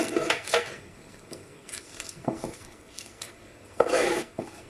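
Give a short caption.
A knife cutting through the crisp baked pastry crust of a pie on a metal baking tray: a run of irregular crackling, tearing strokes.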